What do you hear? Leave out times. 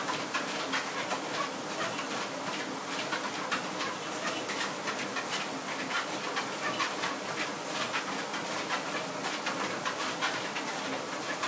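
Motorized treadmill running at walking pace, its motor and belt giving a steady hum, with scattered footfalls of a person and a large Labrador walking on the belt together. The dog pants.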